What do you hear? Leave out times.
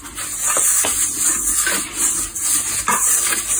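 Wire balloon whisk stirring mostly dry flour with a little milk in a stainless steel bowl: faint, irregular scraping strokes.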